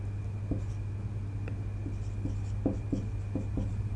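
Writing by hand: a pen making short scratching strokes and light taps on a writing surface, several in quick succession in the second half. A steady low electrical hum and a faint steady high-pitched tone run underneath.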